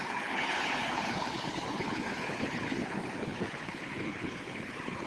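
Road traffic noise: a steady rush of tyres and engines from cars on the road.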